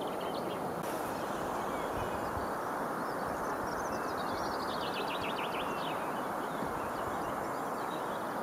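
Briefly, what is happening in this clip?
Steady faint rushing ambience of a wooded mountain valley, with small songbirds singing faintly over it.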